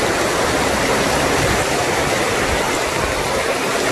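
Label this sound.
waterfall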